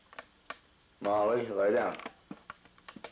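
A small dog's claws clicking on a ceramic tile floor as it walks, a scatter of light, sharp ticks that come thicker in the second half. The loudest sound is a brief voice with a wavering pitch, about a second long, just before the middle.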